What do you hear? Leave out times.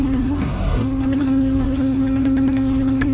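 Tow truck's engine running steadily with a loud, constant droning whine.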